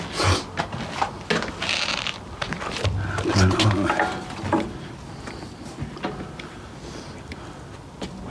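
Indistinct low voices with scattered short clicks and knocks, growing quieter and sparser in the second half.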